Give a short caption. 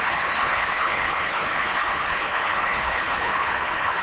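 Model railroad tank cars rolling past close by: a steady rolling hiss of small metal wheels on the rails, easing off slightly.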